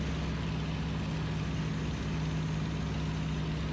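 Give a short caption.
Piston aircraft engine and propeller running steadily in cruise flight: a constant drone that holds its pitch throughout.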